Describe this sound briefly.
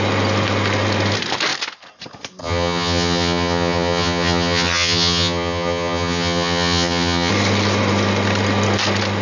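Electric paper shredder running, its motor humming steadily as the cutters shred paper flyers, with a few sharp louder crunches.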